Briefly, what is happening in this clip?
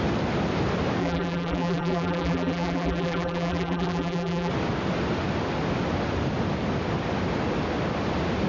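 Steady rushing of a large whitewater river rapid, water crashing over and around rocks.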